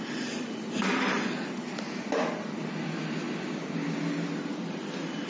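Steel door of an electrical control panel enclosure being swung shut: two knocks about a second and a half apart, the first the louder, over a steady background hum.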